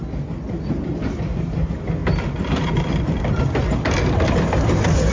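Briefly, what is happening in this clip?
Narrow-gauge steam locomotive and its passenger carriages rolling past close by: a low rumble that grows steadily louder.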